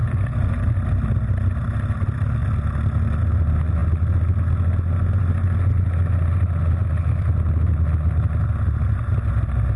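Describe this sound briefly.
Onboard sound of a racing kart's Honda GX160 single-cylinder four-stroke engine running hard under race load, loud and steady.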